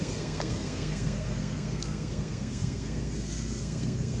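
Steady low rumble of outdoor background noise, with a faint short high-pitched blip about two seconds in.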